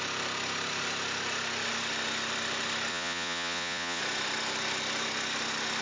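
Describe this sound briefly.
Older blue Ryobi cordless jigsaw on orbital setting 1, running steadily under load as its blade saws across a wooden board.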